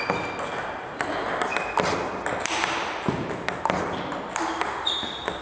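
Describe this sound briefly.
Table tennis multiball drill.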